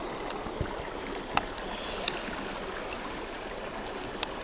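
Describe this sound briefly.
Running river water, a steady rushing flow.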